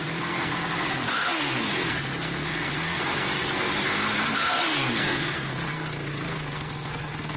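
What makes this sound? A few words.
ATV engine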